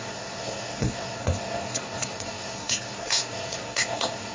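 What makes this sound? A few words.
clicks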